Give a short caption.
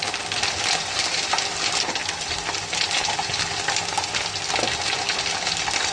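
Steady frying sizzle with fine crackling, like chicken nuggets frying in hot oil.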